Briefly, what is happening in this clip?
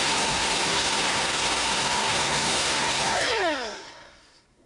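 Small pneumatic right-angle grinder with an abrasive disc running at full speed on the edge of a sheet-steel patch panel: a high steady whine over the hiss of exhausting air.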